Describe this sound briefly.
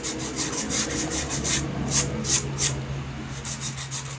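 A fine sanding sponge rubbed in quick, short strokes along the edges of a dried, unfired silver-clay pendant (greenware), making a soft dry scratching in runs with brief pauses. This is the smoothing of the edges before firing.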